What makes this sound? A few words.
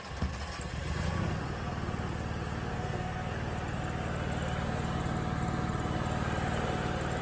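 generator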